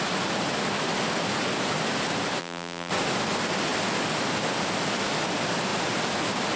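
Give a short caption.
Water pouring over a low weir, a steady loud rush.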